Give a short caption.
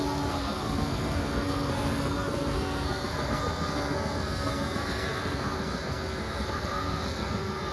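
Liebherr PR 746 crawler dozer running under load as it pushes earth, a steady engine-and-drive whine with track noise.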